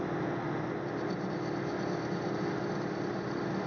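Metal lathe running with its spindle turning an aluminum tube, a steady machine hum, while a high-speed-steel combination turn-face-chamfer tool bit is hand-fed into the tube's end for a facing cut. About a second in a thin high whine joins the hum as the tool starts cutting and throwing aluminum chips.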